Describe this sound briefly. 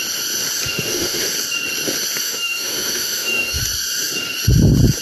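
A steady, evenly pulsing high-pitched chorus of forest insects.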